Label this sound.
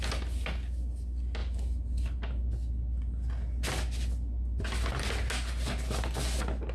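packaging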